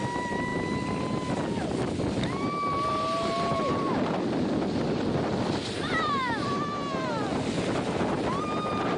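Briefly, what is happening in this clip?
Snow tubes sliding fast down a snow slope: a loud, steady rush of the tubes running over the snow, mixed with wind on the microphone.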